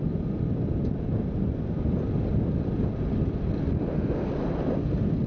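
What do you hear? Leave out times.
Steady wind rush on the microphone and running noise of a motorcycle riding at speed, with a few brief louder gusts.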